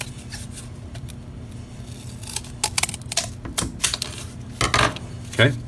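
Corrugated cardboard being cut by hand: a run of sharp, irregular clicks from about halfway through.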